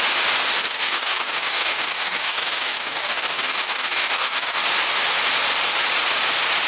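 Steady high-pitched hiss of microphone self-noise in an otherwise quiet, empty room, with no knocks, clicks or voices.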